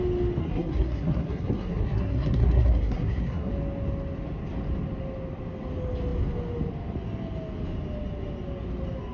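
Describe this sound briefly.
R188 subway train running, heard from inside the cab: a steady low rumble of the car on the rails with the electric propulsion's gliding whine.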